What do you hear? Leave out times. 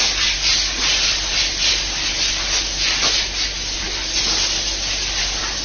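Spray guns of an automatic painting machine hissing as they atomise paint, over a steady low machine hum.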